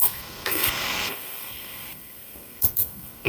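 Sharp clicks of a computer mouse: three in quick succession at the start, then a pause, then a quick pair about two and a half seconds in, as a PowerPoint slideshow is started from the editing view.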